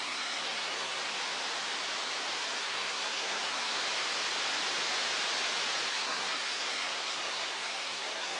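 A steady, even hiss of outdoor forest ambience with no distinct events.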